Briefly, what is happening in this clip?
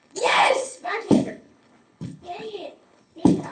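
Children's voices.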